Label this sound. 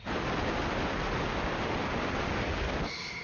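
jet engine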